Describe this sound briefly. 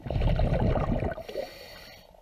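Scuba diver breathing underwater through a regulator.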